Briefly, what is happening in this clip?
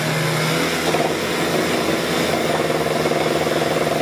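Race-tuned Isuzu D-Max 3.0 turbo-diesel engines on the drag-strip start line.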